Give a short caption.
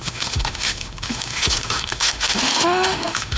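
Brown paper gift wrapping being torn and crumpled open by hand.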